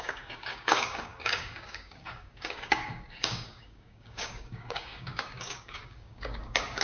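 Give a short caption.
Irregular clicks and clatter from a hard-plastic fishing lure and its packaging being handled, some clicks coming in short clusters.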